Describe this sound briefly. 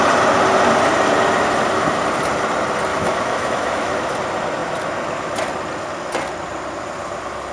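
InterCity 125 high-speed train moving slowly past, its wheels clicking over the rail joints.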